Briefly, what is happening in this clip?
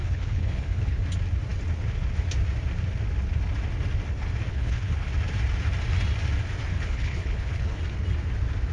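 Car driving on a wet road in the rain, heard from inside the cabin: a steady low road-and-engine rumble with a hiss of rain and spray over it.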